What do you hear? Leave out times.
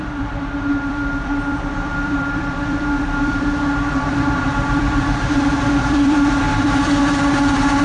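Loaded coal hopper wagons rolling past with a loud low rumble and thin, steady high wheel squeals.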